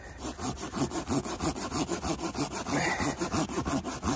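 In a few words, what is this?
hand saw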